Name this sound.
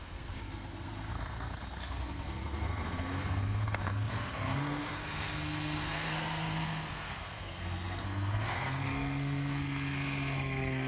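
engine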